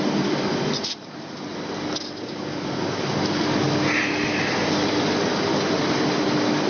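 Steady rushing noise with a constant low hum from aquarium fish-room equipment, such as pumps, filtration and air handling. It dips briefly about a second in.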